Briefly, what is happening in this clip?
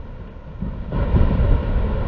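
Onboard audio from a 7-inch FPV quadcopter in flight.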